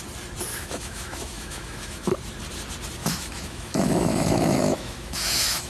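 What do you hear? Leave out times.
Pug snoring in its sleep.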